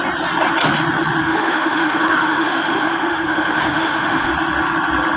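Hitachi crawler excavator's diesel engine running steadily under hydraulic load as the boom swings and the bucket works soil.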